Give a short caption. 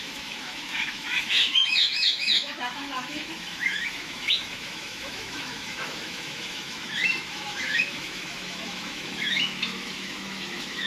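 Caged songbirds in an aviary calling, with short chirps and squawks: a quick run of calls early on.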